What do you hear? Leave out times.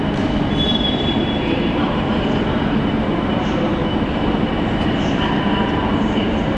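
Ex-ČD class 750 'Goggle' diesel locomotive idling at a standstill.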